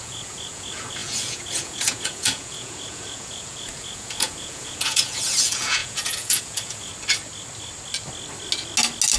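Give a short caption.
Scattered sharp clicks and knocks of a metal ramrod being worked down the barrel of a .45 calibre muzzle loader, seating a bullet. A steady insect chorus of crickets chirrs throughout, one part of it a fast pulsing trill.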